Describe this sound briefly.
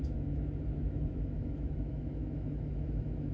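Tram running on its rails, heard from the driver's cab: a steady low rumble with a constant hum and a few sharp clicks.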